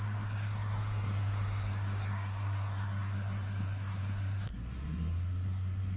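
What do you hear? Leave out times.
Tractor engine running at a steady pitch as it pulls a trailed crop sprayer across a wheat field, slowly growing louder as it comes nearer.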